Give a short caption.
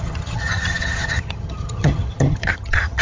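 Scattered clicks and scrapes as seasonings are added to a stone mortar, over a low steady rumble.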